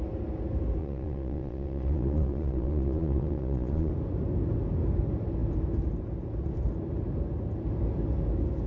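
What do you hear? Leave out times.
A vehicle driving: a steady low rumble with a faint steady hum.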